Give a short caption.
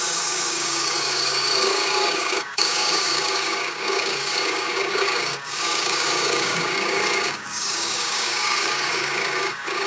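Wood lathe turning a segmented wooden vase while a hand-held turning tool cuts its spinning face: a steady scraping rasp over the hum and whine of the lathe's electric motor.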